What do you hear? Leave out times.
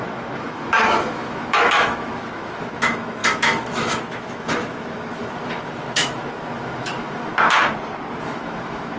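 Clinks, clacks and knocks of aluminium extrusion rails, bolts and a T-handle Allen key being handled and fitted together while a CNC machine's base frame is assembled. The knocks come at irregular intervals.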